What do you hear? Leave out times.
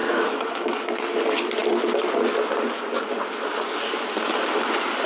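Ice hockey skates scraping the ice and sticks and pucks clacking.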